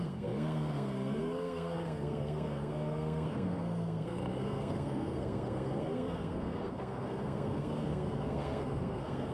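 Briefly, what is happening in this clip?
Snowmobile engine idling.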